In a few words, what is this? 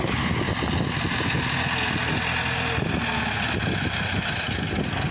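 backhoe loader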